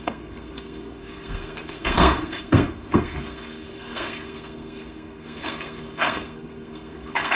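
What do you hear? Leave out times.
Scattered clinks and knocks of dishes and cutlery as food is spooned onto a plate.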